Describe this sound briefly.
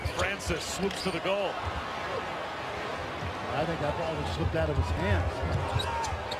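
Arena crowd noise during live basketball play, many voices at once, with a basketball dribbling on the hardwood court.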